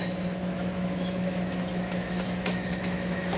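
Steady running noise inside a moving electric train carriage, with a constant low hum over the rumble. A single sharp click comes about two and a half seconds in.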